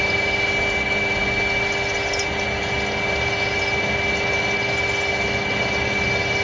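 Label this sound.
milling machine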